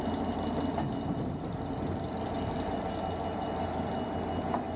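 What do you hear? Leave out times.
Class 67 diesel-electric locomotives running as a loco-hauled train moves slowly past.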